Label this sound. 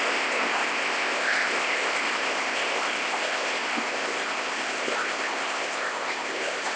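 stream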